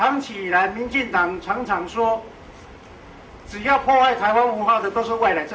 Ministry of Culture, Taipei - Protest
Protests, Lo-Sheng Sanatorium, Department of Health, Sony ECM-MS907, Sony Hi-MD MZ-RH1
中正區 (Zhongzheng), 台北市 (Taipei City), 中華民國, 16 November 2007